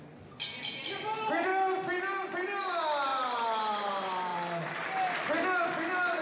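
Loud, drawn-out shouting close to the microphone, breaking in suddenly about half a second in with long calls that slide down in pitch, over the noise of a boxing crowd.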